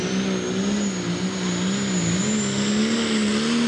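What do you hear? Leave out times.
Modified diesel pickup truck pulling a sled at full throttle. The engine holds a steady, slightly wavering pitch.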